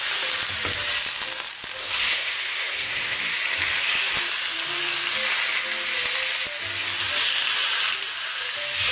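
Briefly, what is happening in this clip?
Thin slices of hanwoo beef sizzling steadily on a hot ridged grill pan over a gas burner.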